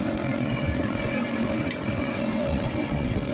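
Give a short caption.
A small motorcycle-type engine runs steadily, with traffic noise.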